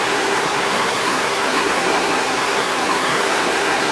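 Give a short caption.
Creek water cascading over rocks in small waterfalls: a steady rushing and splashing whose tone shifts slightly several times.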